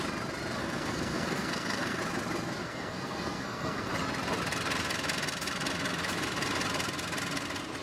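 Diesel-electric locomotive engine running as it hauls a passenger train slowly along the station tracks, a steady rumble.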